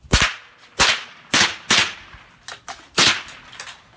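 Rifle shots on a shooting range: about five sharp cracks at uneven intervals from several bolt-action rifles, with a few fainter clicks in between.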